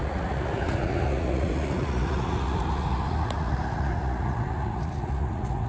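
Road traffic: a passing vehicle's tyre and engine noise swells between about a half and two and a half seconds in, over a steady low rumble.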